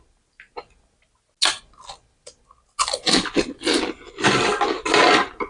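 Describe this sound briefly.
Close-up crunching and chewing of crispy fried pork rinds (chicharon) in the mouth.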